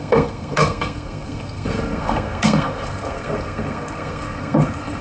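A slotted spatula stirs boiled chickpeas through freshly added water in a wok, with liquid sloshing and four sharp knocks of the spatula against the pan, the first two close together near the start.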